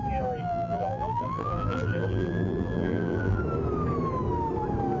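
Police car siren on a slow wail. Its pitch falls, climbs over about two seconds, then falls again, with the low rumble of the moving car underneath.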